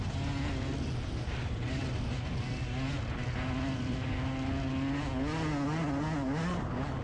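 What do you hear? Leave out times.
Yamaha YZ125 two-stroke single-cylinder dirt bike engine being ridden hard, its pitch rising and falling continually as the throttle opens and closes.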